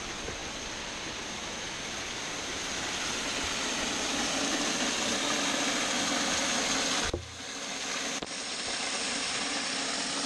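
Waterfall rushing, heard from just behind the falling water inside a rock grotto: a steady rush of pouring and splashing water that swells slightly, with a brief dip about seven and a half seconds in.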